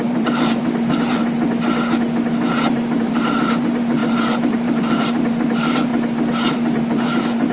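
A small machine running steadily: a constant hum with a regular whirring pulse about twice a second.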